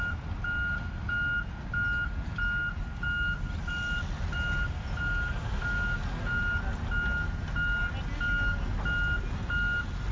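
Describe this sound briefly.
Heavy road-roller diesel engine running close by, with a reversing alarm beeping at an even rate over it.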